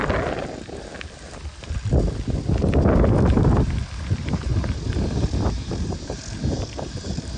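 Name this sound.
wind noise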